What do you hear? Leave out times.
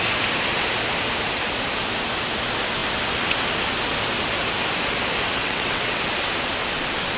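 Steady wind: a continuous, even hiss with no gusts or breaks.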